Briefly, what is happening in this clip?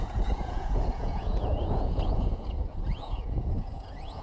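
Loud, gusty wind buffeting the microphone, with faint whines of 6S electric RC cars' motors rising and falling as they drive the track.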